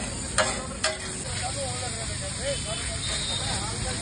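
Metal spatula clinking and scraping on a large flat iron griddle while chopped tomato-onion masala sizzles, with two sharp clinks in the first second or so.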